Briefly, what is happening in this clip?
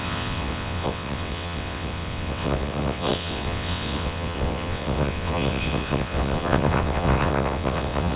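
Wind rushing over the microphone of a moving motorbike and scooter traffic running close by. Short horn toots sound a few times.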